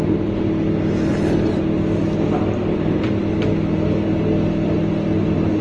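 Steady mechanical hum made up of several constant low tones, with a few faint clicks a little past the middle.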